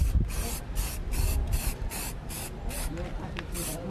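Aerosol spray-paint can sprayed in short hissing bursts, about three a second, putting a first coat of black paint on plastic scooter fairings.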